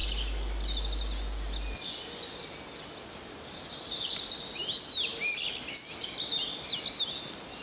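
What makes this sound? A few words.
songbirds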